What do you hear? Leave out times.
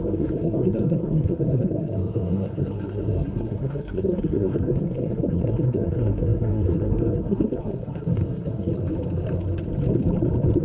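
Muffled underwater ambience picked up through an underwater camera housing: a dense low rumbling wash with the bubbling gurgle of divers' exhaled regulator bubbles, swelling and easing with their breaths.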